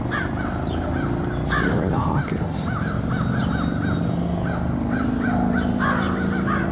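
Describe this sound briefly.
Crows cawing over and over in bursts of harsh calls. These are mobbing calls, made as they chase and harass a hawk.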